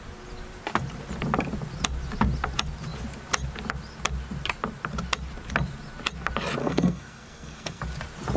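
Kitchen knife slicing raw carrots on a hard cutting board: irregular sharp clicks of the blade striking the board, with a low rumble underneath.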